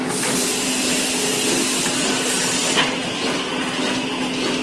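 Clear-book sealing and welding machine running with a steady hum. A loud hiss lasts about two and a half seconds, then a sharp click comes about three seconds in.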